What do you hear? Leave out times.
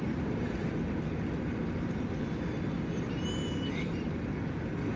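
Airbus A320 rolling out on the runway just after touchdown, heard from inside the cabin.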